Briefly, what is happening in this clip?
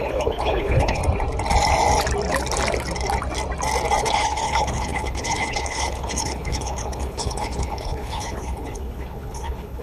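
Water poured from a wooden scoop into a large bronze water basin, splashing and trickling with drips falling back onto the water surface.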